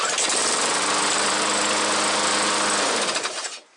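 Walk-behind petrol lawn mower's small engine restarted without priming, catching at once and running steadily. About three seconds in it is shut off and winds down.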